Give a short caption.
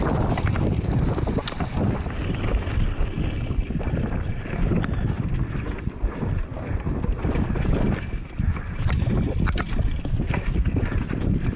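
Wind buffeting the microphone while riding a mountain bike at speed, with the bike rattling and its tyres rolling over dirt, wooden boardwalk slats and gravel. Frequent sharp clicks and knocks from the bike run through the steady wind noise.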